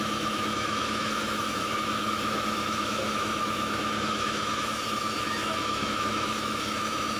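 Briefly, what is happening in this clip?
Large sawmill band saw running steadily with a constant high whine, its blade cutting through acacia logs being fed by hand.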